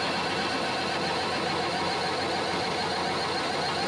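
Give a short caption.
Skid steer's diesel engine running steadily, powering the hydraulics of a Halverson HWP 150 firewood processor, with a dense, even mechanical clatter and whine.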